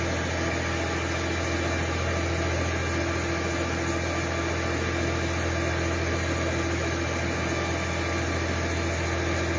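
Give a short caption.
An engine running steadily at a constant speed, a continuous low hum with no change.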